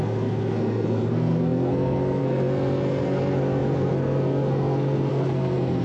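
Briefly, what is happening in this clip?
Suzuki 300 V6 outboard running at a steady cruise with the boat on plane, a steady engine drone.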